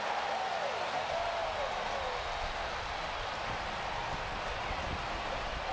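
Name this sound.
crowd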